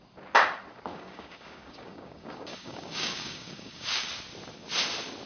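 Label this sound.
wind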